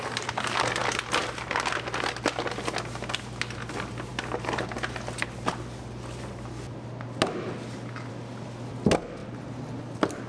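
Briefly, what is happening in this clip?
Kitchen handling noises.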